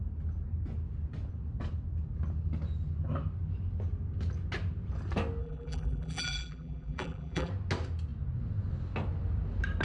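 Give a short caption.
Irregular metal clicks and knocks of hand-tool work on a generator frame as parts are bolted on.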